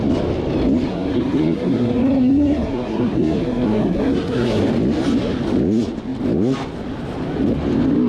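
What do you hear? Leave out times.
Dirt bike engine revving up and down in quick throttle blips.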